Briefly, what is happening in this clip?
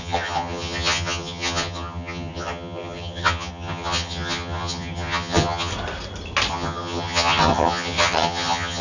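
Water splashing and sloshing in a plastic tub as a husky puppy paws at it and dunks its muzzle, in irregular bursts.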